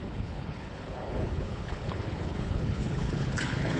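Street traffic with a motorcycle engine running close by, a low rumble that grows louder about one and a half seconds in.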